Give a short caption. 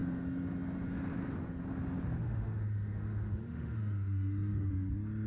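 Arctic Cat snowmobile engine running while riding.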